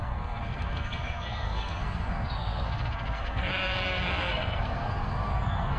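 A single drawn-out animal call lasting about a second, about three and a half seconds in, over a steady low rumble of wind on the microphone. Faint bird chirps come before it.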